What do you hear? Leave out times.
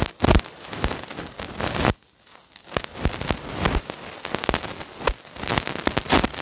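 Drafting on paper with a pencil, a steel ruler and a marker: irregular taps, clicks and scratching on the paper.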